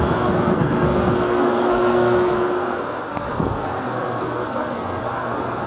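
Steady rushing air noise of data-center cooling fans and air handling, with a steady hum over it for the first half. It drops a little in level about halfway, and there is one short knock after that.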